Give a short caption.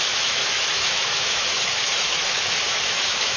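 Heavy rain pouring steadily onto leaves, lawn and a wooden deck.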